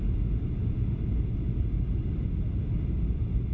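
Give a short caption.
Steady low rumble of a Boeing 737-800's airflow and CFM56-7B engines, heard inside the cabin on the descent toward landing.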